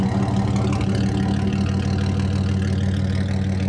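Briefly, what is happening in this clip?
1997 Dodge Ram 1500's 3.9-litre Magnum V6 idling steadily through a straight side-exit exhaust with no muffler and a gutted catalytic converter.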